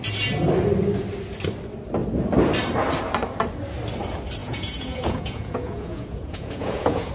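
Foil-faced insulation wall panels being torn down by hand: sheeting rustling and tearing as it is pulled and pried, with irregular knocks and rattles from the panel framing.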